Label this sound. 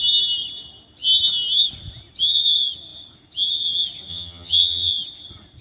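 whistle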